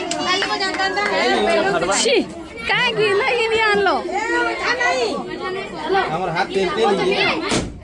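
Many children's voices talking and calling out over one another in an excited party crowd, ending with a sharp bang right at the close.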